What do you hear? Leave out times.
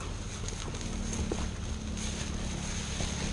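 Scrub branches and saw palmetto fronds brushing and rustling past someone walking through dense brush, with scattered footstep crunches and wind rumbling on the microphone.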